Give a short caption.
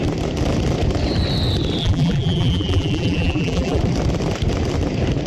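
Night mascletà by Pirotecnia Alpujarreña: a dense, continuous barrage of firecracker bangs, very loud through a phone's microphone.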